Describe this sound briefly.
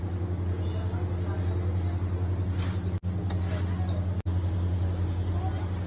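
A steady, loud low mechanical hum, like a blower or fan motor in a commercial kitchen, over the fainter hiss of bhajiya frying in a kadai of hot oil.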